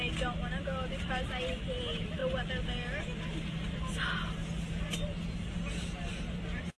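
Steady drone of an airliner's cabin noise, engines and air vents, with a constant low hum, under a woman's talk in the first half. The sound cuts out for a moment near the end.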